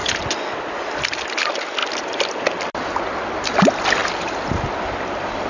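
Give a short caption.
Hands washing jicama tubers in shallow river water, with irregular splashes and sloshing over the steady rush of the flowing stream.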